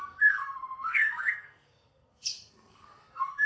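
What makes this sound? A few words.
shama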